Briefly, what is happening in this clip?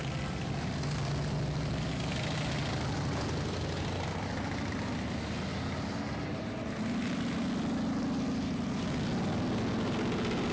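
A procession of motorcycles, mostly large cruisers and touring bikes, riding past one after another with their engines running loud.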